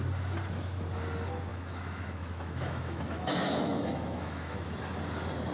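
Heavy diesel machinery of an excavator loading a Volvo A45G articulated dump truck, running with a steady low drone. About three seconds in, a loud rush of rock dropping into the hauler's steel dump body lasts about a second.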